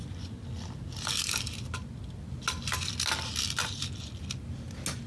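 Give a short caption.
Handling noise.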